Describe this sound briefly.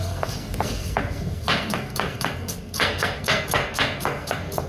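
Chef's knife slicing a red onion on a plastic cutting board.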